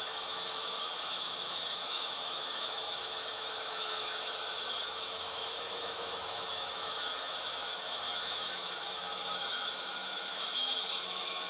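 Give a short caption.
Makita SP6000 plunge saw running steadily while it rips along a 3 m guide rail through a birch board, with the vacuum dust extractor, which switches on with the saw, running under it.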